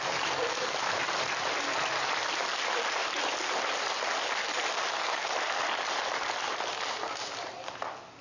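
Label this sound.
applause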